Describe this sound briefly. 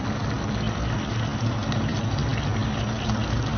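Steady hiss of a pot of curry masala cooking on the stove in an aluminium pot, with a liquid trickling, bubbling quality and no sharp knocks.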